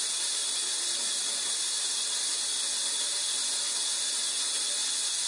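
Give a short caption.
Large vertical bandsaw running and ripping a log lengthwise, a constant loud hiss of the blade cutting wood over a steady machine hum.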